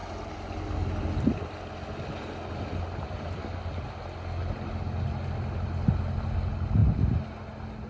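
Inboard engine of a motor cruiser running at a steady low throb as the boat passes and draws away. A few brief thumps stand out, about a second in and again near the end.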